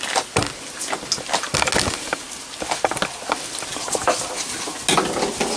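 Irregular clicks and knocks of raccoons moving and feeding on a wet wooden deck, with a loud cluster of knocks about two seconds in and another sharp knock just after five seconds.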